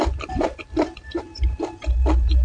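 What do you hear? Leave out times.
Close-miked chewing of a mouthful of nasi tiwul (steamed cassava rice) with its side dishes: a steady, irregular run of small wet clicks and soft crunches, with low thuds now and then.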